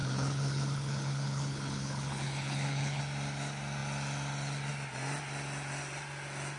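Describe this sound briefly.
John Deere diesel tractor under full load pulling a weight-transfer sled, its engine running hard with a thin high whine above it and growing louder as it comes past.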